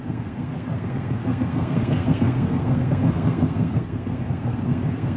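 A small boat's motor running steadily under way, a low even drone with wind and water noise over it.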